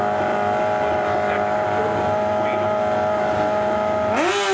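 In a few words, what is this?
motorcycle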